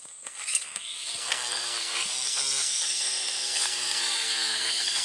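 Cordless battery-powered string trimmer switched on about half a second in, its electric motor whining up to speed and then running at a steady high pitch. The pitch sags briefly a couple of times as the line bites into woody sapling stems.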